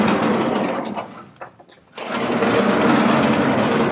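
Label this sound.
sliding blackboard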